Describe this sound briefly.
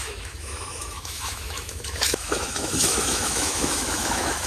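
Wheat stalks rustling and crackling against the microphone as it moves through the crop, with wind rumbling on the microphone and soft panting close by.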